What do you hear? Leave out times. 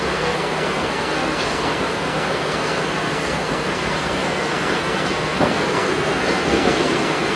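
A KiHa 147 diesel railcar coming in and passing close, with its engine running and its wheels rumbling and rattling over the track.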